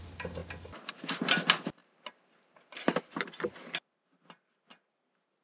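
Track pump hose end being screwed by hand onto a presta tyre valve: a run of small clicks and rubbing handling sounds, then a couple of faint ticks.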